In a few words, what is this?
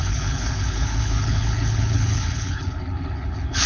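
diesel locomotive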